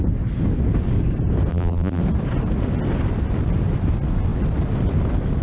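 Strong wind buffeting the microphone of a body-mounted action camera while snowkiting on skis: a loud, steady rumble, with a thin high hiss above it that strengthens about a second in.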